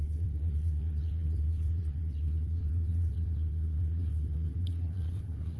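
A steady low rumble of wind buffeting the microphone.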